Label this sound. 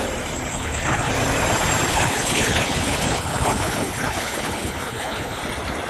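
truck engine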